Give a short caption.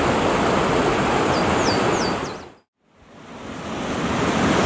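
Rushing brook with a Louisiana waterthrush singing over it.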